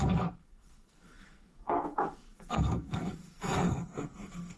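Several short scraping and knocking sounds at irregular spacing, from metal parts being handled and worked at a workbench.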